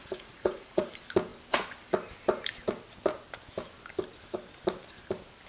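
A baby's hands slapping a plastic high-chair tray over and over, about three slaps a second, stopping about five seconds in.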